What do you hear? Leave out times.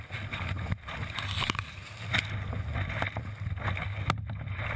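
Wind rumbling on a GoPro's microphone on the bow of an Ocean Kayak Frenzy sit-on-top kayak, with water rushing and splashing against the plastic hull in the surf and many short sharp knocks and slaps.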